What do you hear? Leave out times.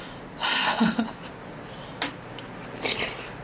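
A person eating shaved ice (bingsu) with a wooden spoon.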